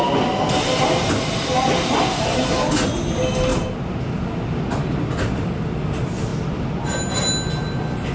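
Nankai 8300-series electric train standing at the platform, about to depart: a hiss of air from about half a second in lasting two seconds, then scattered clicks and knocks, with a low rumble rising near the end.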